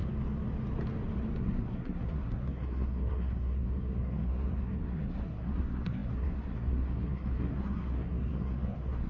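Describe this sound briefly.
MAN TGX truck's straight-six diesel engine and tyre noise droning steadily inside the cab while driving at motorway speed.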